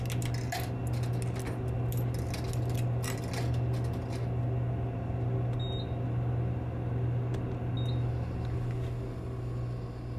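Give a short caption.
Low steady electrical hum of a snack vending machine.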